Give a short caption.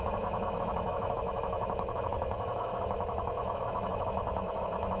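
Motorcycle engine running at a steady cruising speed with wind and road noise, held at one pitch inside a road tunnel.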